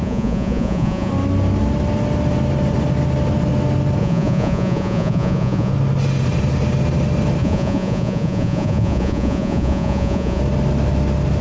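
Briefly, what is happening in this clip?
Volvo B7TL double-decker bus heard from on board: the whine of its diesel engine and drivetrain, the 'hoover' sound, rises in pitch as it pulls away, holds steady while cruising.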